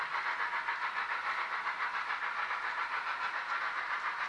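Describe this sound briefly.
H0-scale model freight train running past behind two model steam locomotives: a steady running noise of the train on the track that slowly grows quieter as it moves off.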